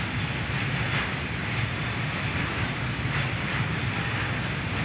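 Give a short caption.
Freight train of flat wagons loaded with steel coils rolling steadily past, a continuous rolling noise of wheels on rail with faint ticks from the rail joints.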